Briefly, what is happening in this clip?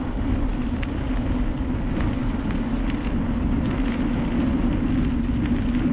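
Wind rushing over the microphone of a mountain bike rider in motion, with tyre and trail rumble, a steady hum and scattered small clicks and rattles.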